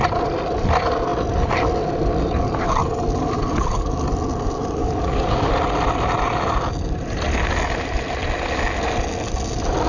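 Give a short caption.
Kick scooter's wheels rolling fast on asphalt: a steady scraping roar, with wind rumbling on the microphone.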